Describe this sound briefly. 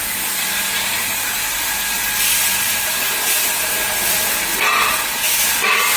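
Tamban sardines sizzling on a hot ridged grill pan over a gas burner, a steady hiss.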